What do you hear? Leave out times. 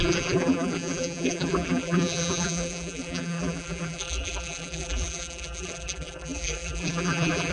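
Scuba regulator breathing heard underwater.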